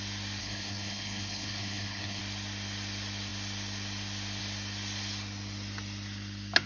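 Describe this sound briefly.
Hot-air rework station blowing a steady hiss of hot air onto an EEPROM to melt the solder paste under its legs, over a steady low hum.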